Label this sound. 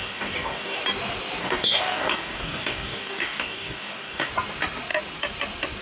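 hammer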